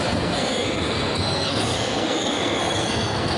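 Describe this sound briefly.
Basketball game in a gym: a ball bouncing on the court and short high sneaker squeaks, over a steady background din.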